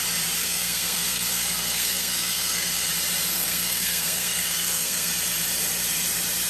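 Handheld plasma cutter cutting steel plate along a slight curve: a steady hiss from the torch, with a faint low hum under it.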